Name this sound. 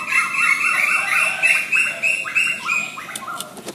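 bird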